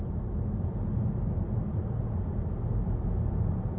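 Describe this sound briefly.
Volvo EX30 electric car driving: a steady low road and tyre rumble with no engine note, growing slightly louder as it goes.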